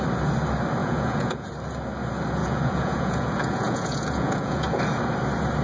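Engine coolant running out of a radiator drain and splashing into a bucket below, a steady rushing noise with a couple of light clicks.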